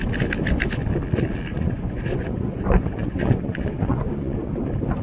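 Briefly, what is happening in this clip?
Wind buffeting an action camera's microphone on a moving road bike, over a steady rumble of tyres on pavement.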